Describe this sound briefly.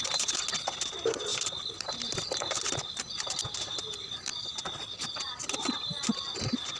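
Cellophane wrapping paper crinkling and crackling in irregular bursts as it is folded and pressed into place by hand, over a faint steady high tone.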